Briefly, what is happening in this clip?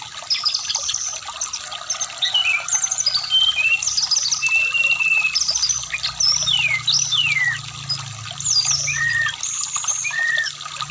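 Brown-chested jungle flycatcher singing a busy, varied run of short high notes and quick slurred whistles over the steady trickle of a shallow stream.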